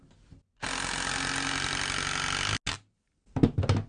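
DeWalt 12V Xtreme brushless impact driver (DCF801) on its high-speed setting, hammering a long wood screw into a timber beam in one steady run of about two seconds that stops abruptly, followed by a brief click.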